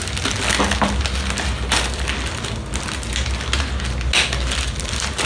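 Disposable plastic gloves crinkling and rustling as gloved hands squeeze and handle a cloth, with one sharp click about four seconds in.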